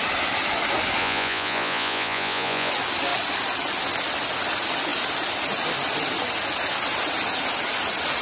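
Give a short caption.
Hot-spring waterfall pouring down into a river pool close by: a steady rushing splash of falling water.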